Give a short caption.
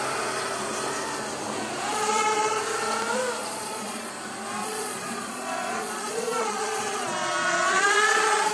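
Brushless motors and propellers of a JJRC JJPRO P175 175 mm FPV racing quadcopter in flight, a whine whose pitch rises and falls as the throttle changes.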